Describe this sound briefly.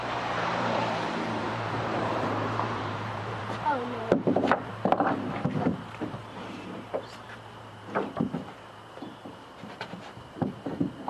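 A vehicle passing by.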